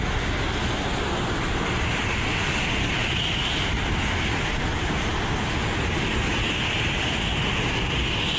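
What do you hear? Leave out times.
Cyclone-force wind and driving rain, a loud steady rush with wind buffeting the phone's microphone.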